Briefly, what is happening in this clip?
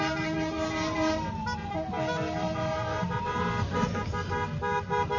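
A passing parade of Honda Gold Wing motorcycles and trikes: a siren wails slowly up and down while horns sound repeatedly in long steady toots, over the rumble of the bikes' engines.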